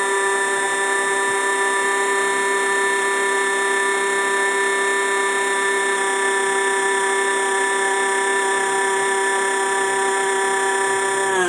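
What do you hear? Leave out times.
RC model fishing boat's motor running with a steady high whine.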